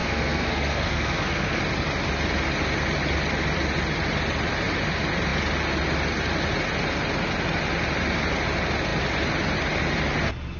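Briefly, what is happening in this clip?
Jet airliner engines running as an aircraft taxis, a loud steady noise with heavy low rumble and buffeting.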